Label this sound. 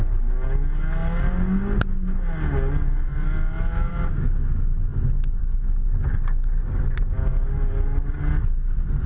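car engine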